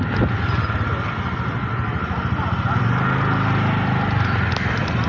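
Outdoor street ambience: a steady low rumble with indistinct voices of people in the background.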